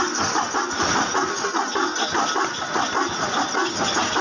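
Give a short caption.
Ensemble of udukku hourglass drums played in a fast, steady rhythm, with small brass cymbals ringing over them.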